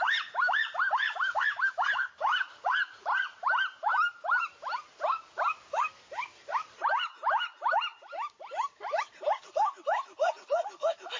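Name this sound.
animal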